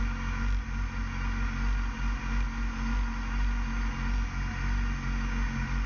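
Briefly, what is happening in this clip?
Suzuki GSX-R 600's inline-four engine idling steadily with a low rumble.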